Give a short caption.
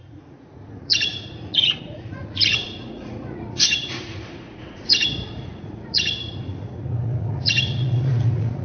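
Budgerigar giving a string of short, sharp chirping calls at irregular intervals, sometimes two or three in quick succession.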